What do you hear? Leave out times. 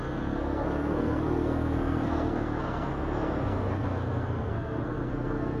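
ATV engine running on a trail ride.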